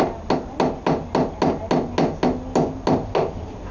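About a dozen quick blows of a toy tool on the plastic body of a child's ride-on toy Hummer, at a steady three or so a second, stopping a little over three seconds in.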